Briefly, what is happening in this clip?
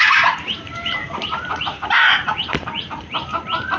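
Small birds chirping rapidly and steadily.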